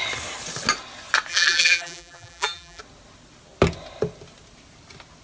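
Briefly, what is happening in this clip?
Scattered clicks, knocks and scrapes of a peanut butter jar, its lid, a table knife and a plate being handled.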